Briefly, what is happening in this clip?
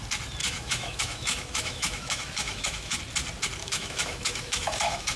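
Wooden pestle pounding roasted peanuts in a stone mortar.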